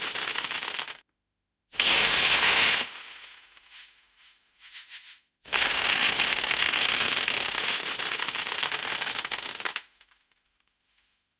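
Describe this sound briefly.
Homemade airsoft machine gun, a BB-filled soda bottle on a compressed-air blowgun fed from a backpack air tank, firing long bursts.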